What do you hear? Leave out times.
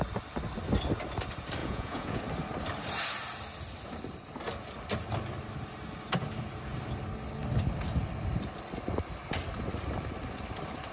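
Mack LEU rear-loader garbage truck running, with scattered knocks and clanks.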